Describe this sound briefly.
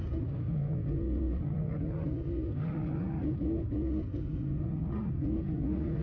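Dirt bike engine running on the trail, its revs rising and falling with the throttle.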